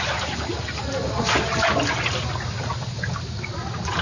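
Water sloshing and trickling around an inflatable canoe moving through shallow water, with a few short splashes, the loudest a little under two seconds in.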